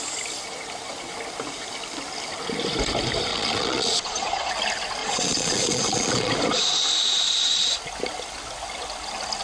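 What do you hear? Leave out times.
Scuba regulator breathing underwater.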